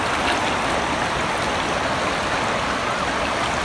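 Steady, even rush of a river's flowing water.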